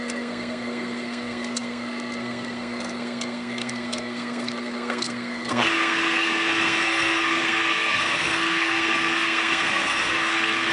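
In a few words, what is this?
milling machine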